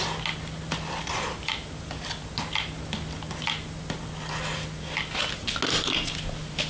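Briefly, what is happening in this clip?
Cardstock rustling and scraping as it is lifted, glued with a hot glue gun and pressed flat by hand.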